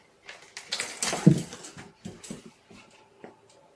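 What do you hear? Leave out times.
Kittens scampering and scrabbling, their paws and claws scratching and pattering in quick bursts.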